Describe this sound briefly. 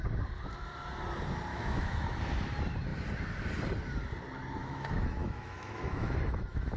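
Wind buffeting the microphone of a camera mounted on a Slingshot reverse-bungee ride capsule as it is launched and bounces on its cords, a heavy rumbling rush that swells and drops in gusts.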